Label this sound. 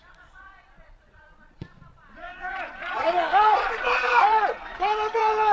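shouting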